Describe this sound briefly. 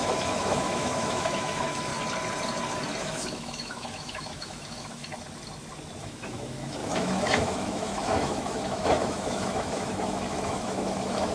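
LG front-loading washer-dryer filling with water for its final rinse: a steady rush of water coming in while the soaked duvet sloshes in the turning drum.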